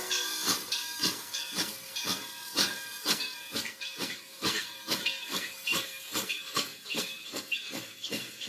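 Exhaust of IAIS QJ 6988, a Chinese QJ-class 2-10-2 steam locomotive, chuffing steadily at about two to three beats a second as it pulls away, the beats growing slightly fainter.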